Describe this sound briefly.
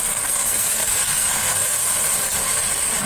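Beef, yogurt and fried onions sizzling in hot ghee in a large pot: a steady frying hiss as the yogurt's liquid cooks off.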